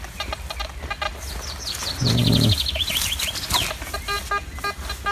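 Birds calling: a fast trill of a dozen or so falling high notes lasting about two seconds, starting about one and a half seconds in, with a short low call partway through.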